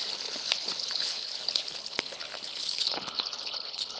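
Steady high-pitched outdoor chorus of small animals, with a few light clicks scattered through it.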